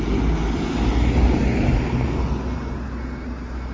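A van driving past at road speed, its engine and tyres on wet tarmac swelling to their loudest about one and a half seconds in, then fading away.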